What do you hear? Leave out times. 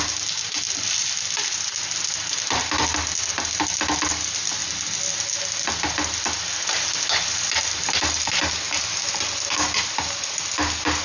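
A batter-coated bread slice sizzling steadily in hot oil in a frying pan, with repeated clicks and scrapes of a metal spoon spreading gram-flour batter over its top.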